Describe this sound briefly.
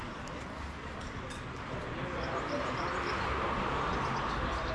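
A car drives past close by.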